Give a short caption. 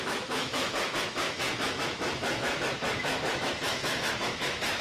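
Nickel Plate Road 2-8-4 Berkshire steam locomotive No. 765 working hard.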